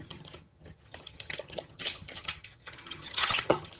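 Foil Pokémon booster-pack wrapper crinkling in irregular crackles as it is handled, louder about three and a half seconds in as it is gripped to be torn open.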